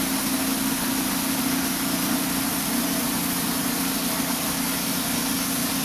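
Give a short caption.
Norwood Super LumberMate 2000 portable band sawmill running.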